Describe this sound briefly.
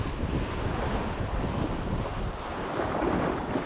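Wind buffeting the microphone.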